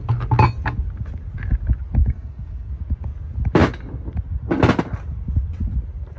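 Metal motor parts clanking and knocking as they are handled and set down on a metal workbench, a string of small clicks with two louder clanks about three and a half and four and a half seconds in.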